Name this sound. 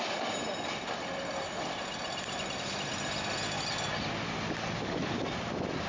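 train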